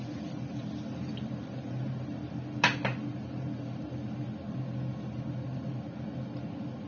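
Water poured from a cup into a stainless steel wok of chicken gizzards in soy sauce, over a steady low hum. About two and a half seconds in there is a sharp double clink.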